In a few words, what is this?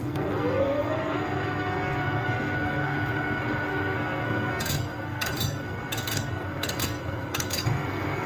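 lathe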